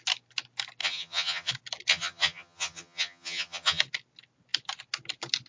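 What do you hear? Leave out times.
Typing on a computer keyboard.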